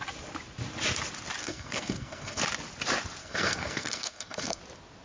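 Footsteps crunching through snow and brush, about two steps a second, cut off abruptly near the end.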